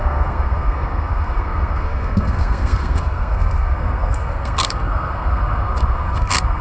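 Steady low rumble of background noise, with a few light clicks and taps from hands handling the plastic RC car chassis, two sharper clicks falling near the middle.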